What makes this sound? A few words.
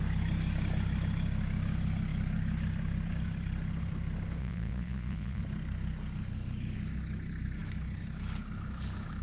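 car engine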